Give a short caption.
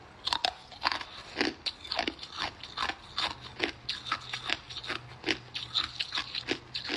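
Hard ice being bitten and chewed close to the microphone: a dense, irregular run of sharp crunches and cracks.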